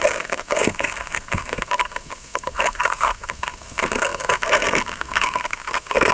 Fraissinet-de-Lozère, France - Granite stones
The Lozere mounts. This desertic area is made of granite stones. It's completely different from surroundings. Here, I'm playing with the stones, in aim to show what is different with it. As I want to show it screechs a lot, I hardly scrub stones.
Mas-d'Orcières, France, 28 April 2016, 12:40